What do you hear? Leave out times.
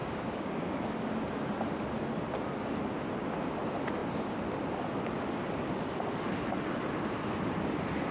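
Steady outdoor background noise with no clear single source, broken by a few faint clicks.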